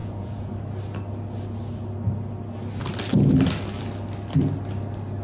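Kitchen handling sounds while a wrap is being made: a loud dull rustling thud about three and a half seconds in, a short sharp knock a second later, and a brief rustle near the end, over a low steady hum.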